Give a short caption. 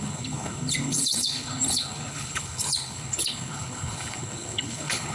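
High-pitched animal calls: a quick run of short chirps, each sliding steeply downward.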